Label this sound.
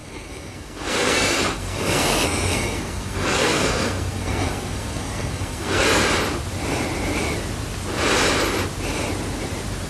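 breathing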